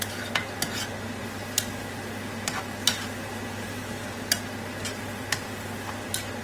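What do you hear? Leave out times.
Pork mince and tomatoes sizzling in a frying pan over a steady low hum, with scattered sharp clinks of a whisk against a steel jug as lasagne mix powder is stirred into water.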